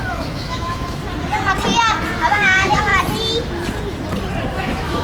三重玫瑰公園, Sanchong Dist., New Taipei City - Children Playground
In the Park, Children Playground
Zoom H4n +Rode NT4